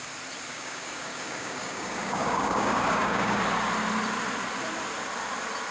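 A vehicle passing nearby: its noise swells sharply a couple of seconds in, peaks about a second later and fades away slowly, over a steady outdoor hiss.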